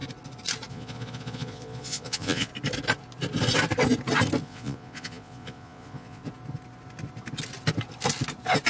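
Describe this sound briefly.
Handling noise from a metal avionics chassis being taken apart.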